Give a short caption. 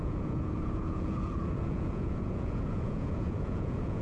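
Inside the cabin of a 2017 Subaru WRX STI, its turbocharged 2.5-litre flat-four engine runs hard under load, mixed with heavy wind and road noise.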